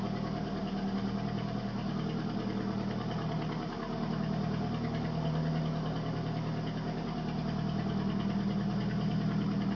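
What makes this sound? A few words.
boat engine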